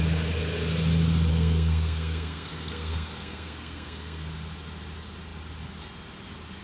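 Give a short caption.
JR Central HC85 series hybrid diesel railcar departing.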